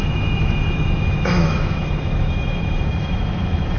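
Freightliner Cascadia semi truck engine running steadily at about 1500 RPM in eighth gear, heard from inside the cab with road noise. The loaded truck is rolling downhill off the brakes. A faint steady high whine sits over the rumble, and there is a brief hiss about one and a half seconds in.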